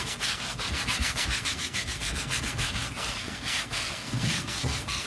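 A wide dyeing brush swept quickly back and forth over stretched cloth: the bristles swish and rub in a fast, even run of strokes as the dye is brushed on by hand (hikizome).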